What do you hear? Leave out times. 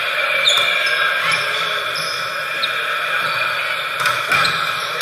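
Volleyball rally in a large gym.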